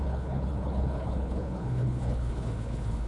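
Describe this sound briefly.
Isuzu Elf minibus's diesel engine running under way, heard from inside the cab, a steady drone whose pitch rises and falls as the speed changes, with a couple of brief knocks from the body.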